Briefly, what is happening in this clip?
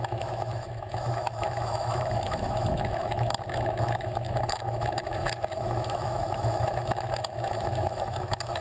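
Continuous riding noise from a fast descent on a dirt trail: a steady drone with frequent small rattles and knocks from the bumpy ground.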